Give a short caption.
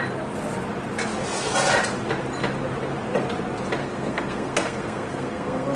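Cooking pan of spinach and green chillies in hot water.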